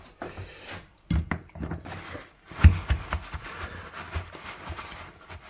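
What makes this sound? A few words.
water tap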